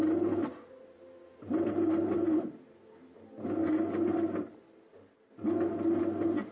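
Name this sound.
bread machine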